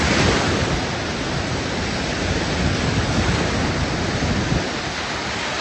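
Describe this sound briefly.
Small waves breaking and washing up on a sandy shore.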